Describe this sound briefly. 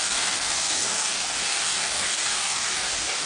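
Shallow stream running over pebbles.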